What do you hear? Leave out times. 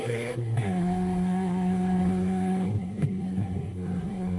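Car engine heard from inside the cabin on a track lap.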